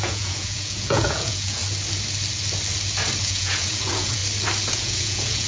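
Diced onions sizzling in hot fat in a frying pan as they start to sweat: a steady hiss with a few faint ticks, and a sharper knock about half a second in.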